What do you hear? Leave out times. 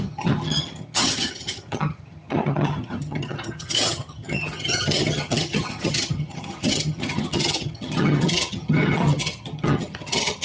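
Irregular clattering knocks, clicks and rattles of hand work on a car's damaged rear end: plastic trim and tail-light parts being pried and pulled off, and a steel bar with a chain worked against the rear bumper beam.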